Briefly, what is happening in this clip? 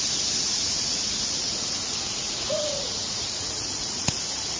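Dry-mist nozzles spraying with a steady hiss that thickens into a continuous wash of spray noise.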